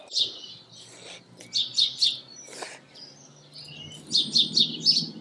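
Small garden birds chirping in several short runs of quick, high notes, over a faint steady low hum.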